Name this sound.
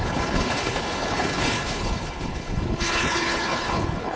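train horn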